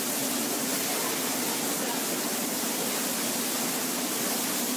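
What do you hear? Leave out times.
Hurricane-force wind and driving rain: a loud, steady rush of noise with a low drone underneath, holding level without letting up.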